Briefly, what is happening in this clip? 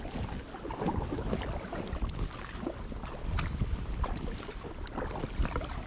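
Water splashing and lapping around an inflatable kayak out on the water, with irregular small splashes and a low wind rumble on the microphone.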